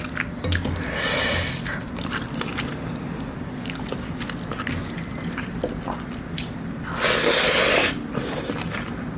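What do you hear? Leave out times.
Close-miked eating sounds of a person chewing mouthfuls of rice and flatbread.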